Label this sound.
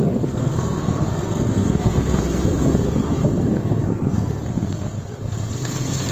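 motorcycle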